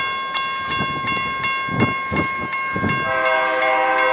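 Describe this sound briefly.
BNSF diesel freight locomotive sounding its multi-chime air horn in a long, steady chord as it approaches.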